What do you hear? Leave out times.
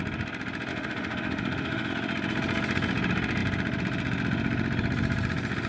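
Single-cylinder diesel engine of a two-wheel walking tractor (power tiller) running steadily under load, pulling a loaded trailer through sticky mud.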